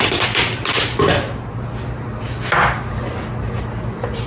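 Clicks and knocks of a blender jar and kitchen things being handled on a counter: a quick run of light ones in the first second and a half, then one louder knock a little before the three-second mark.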